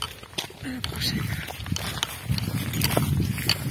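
Footsteps on a dry, stony trail through grass and scrub, with irregular crunches and clicks and the rustle of clothing and gear as the walkers move along.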